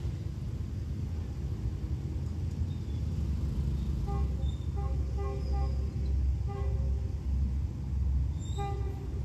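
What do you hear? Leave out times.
Road traffic idling at a level crossing.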